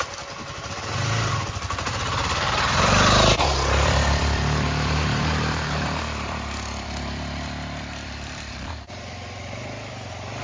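Suzuki DR-Z400's single-cylinder engine revving up, climbing in pitch and growing loud up to about three and a half seconds in, then running at a steady speed.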